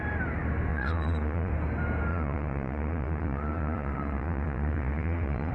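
Gulls giving short mewing calls that slide downward, about five spaced irregularly, over a steady low rumble of wind.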